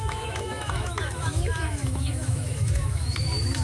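Crowd of people chattering, with faint scattered voices and calls and a few short sharp ticks over a low rumble.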